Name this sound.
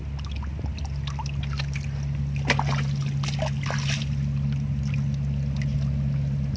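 water splashing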